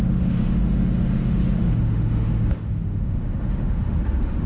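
1967 Ford F100 pickup's engine and dual exhaust droning steadily under way, heard from inside the cab with road noise. The pitch changes about one and a half seconds in, and the level drops suddenly near two and a half seconds in before the engine carries on.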